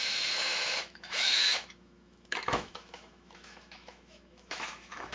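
Power drill-driver with a long security bit whirring against a stubborn security screw in a hair dryer's plastic housing: one run of about a second, then a shorter, louder burst. It is followed by a few clacks and knocks of the tool and the dryer being handled.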